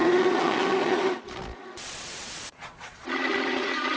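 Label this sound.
steam whistle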